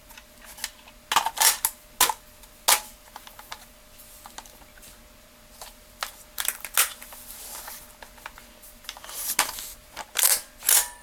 Assault Rifle AR-15 Airsoft Handling
Handling and reloading a Lancer Tactical LT-15 airsoft gun. The profile is generic enough to be used in a variety of samples. Recorded using a Tascam DR-05x.
Battle, Gun, Magazine, AR15, Combat, Pistol, Rifle, Reload, Weapon, Firearm